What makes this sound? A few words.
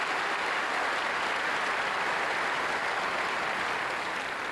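crowd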